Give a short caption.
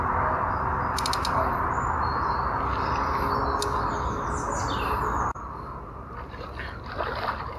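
Steady outdoor hiss with small birds chirping and a few scattered sharp clicks.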